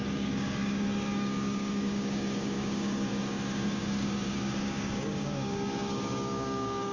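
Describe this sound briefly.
Woodmaster 725 planer with a helical cutterhead running steadily.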